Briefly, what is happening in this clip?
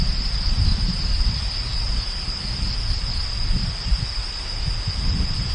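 Steady high-pitched chirring of insects such as crickets, over a low rumble of wind that swells and fades in gusts.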